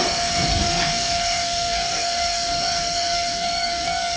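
Iyotetsu electric train standing at a platform, its equipment giving a steady whine over an even hiss of air, with a brief louder burst right at the start.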